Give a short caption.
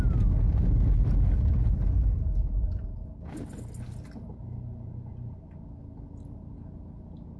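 Car cabin noise.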